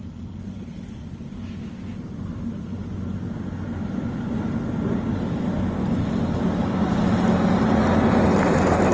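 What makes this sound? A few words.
truck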